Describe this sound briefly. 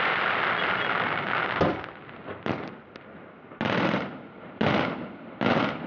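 Daytime fireworks salute with coloured smoke.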